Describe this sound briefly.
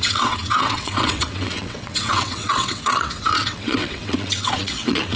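Hard ice cubes being bitten and chewed.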